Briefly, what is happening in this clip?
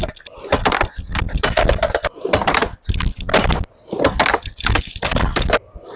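Skateboard wheels rolling on a plywood mini ramp, with repeated sharp clacks and slaps as the board strikes the wood and flips away on failed kickflip attempts. The sound jumps abruptly from one short stretch to the next.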